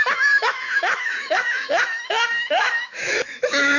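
Hearty laughter: a rapid run of short rising 'ha' bursts, about three a second, that runs into a longer drawn-out laugh near the end.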